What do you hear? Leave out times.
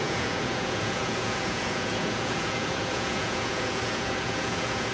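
Steady hiss with a faint hum from a cylinder head grinding and milling machine running, its level even throughout.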